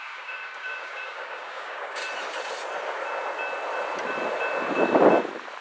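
Level-crossing warning bells ringing steadily while the crossing gates rise, stopping about five seconds in. A rush of noise swells to a loud peak just before the bells stop.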